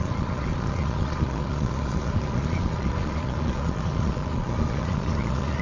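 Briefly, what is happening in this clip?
Boat motor running steadily: a constant low hum with a faint steady whine above it.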